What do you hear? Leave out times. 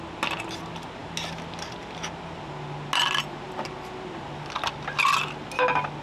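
Metal cookware and utensils clinking and clattering: about six short, sharp clinks with a brief ring.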